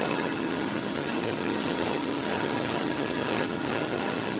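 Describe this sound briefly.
Steady industrial drone of a steel mill's ladle furnace area: a constant noisy rumble with a low hum and a few steady tones over it.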